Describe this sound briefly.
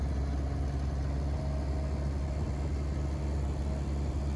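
Yanmar FX32D compact tractor's diesel engine running steadily under load while driving a GEO SBb-145 stone burier, whose rotor churns through the soil.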